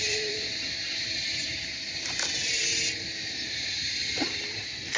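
Insects chirring in a steady high-pitched chorus that thins out about three seconds in, with one sharp click near the end.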